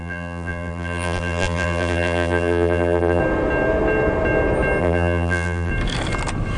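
Grade-crossing warning bell ringing in a steady rapid pulse while a locomotive horn sounds one long blast of about three and a half seconds. A short clatter of knocks comes near the end.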